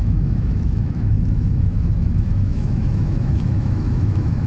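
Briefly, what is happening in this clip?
Airliner cabin noise during takeoff, heard from a window seat over the wing: the jet engines at takeoff power with the rumble of the takeoff roll, carrying on into the climb-out as one steady, loud, low rumble.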